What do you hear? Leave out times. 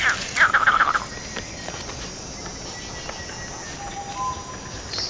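Woodland savanna ambience.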